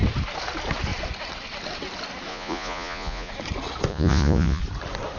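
Wind buffeting the microphone over open water, in uneven gusts, with a loud surge about three and a half seconds in and a few sharp handling knocks.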